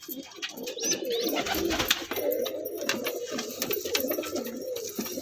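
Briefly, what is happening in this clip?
Domestic pigeons cooing steadily, with rustling and clicking from a hand handling a nesting pigeon's feathers through most of it.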